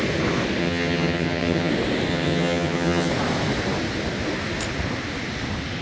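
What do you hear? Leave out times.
Wind gusting against the microphone over the steady wash of breaking surf.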